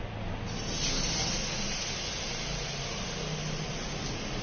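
A cornflour-battered prawn sizzling as it deep-fries in hot oil in an iron kadai, a steady hissing sizzle that starts about half a second in and fills out within the first second.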